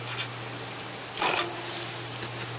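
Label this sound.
boombox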